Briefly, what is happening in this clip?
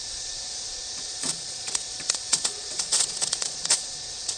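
Arc welding powered by car batteries.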